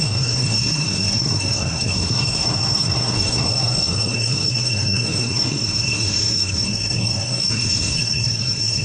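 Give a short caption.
Cicadas droning steadily at one shrill high pitch, with a faint higher tone above it and a slight regular pulse.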